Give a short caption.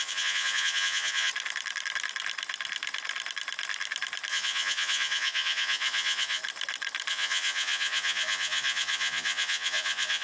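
Homemade brushed DC motor running on a 9-volt battery, its copper-wound wooden rotor spinning between two magnets. The brushes rattle rapidly and steadily against the commutator, starting abruptly as it is switched on.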